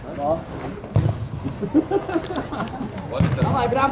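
A football being kicked twice, two sharp thuds a little over two seconds apart: the corner kick struck about a second in, the louder of the two, then a second strike on the ball near the goalmouth. Players shout faintly in between.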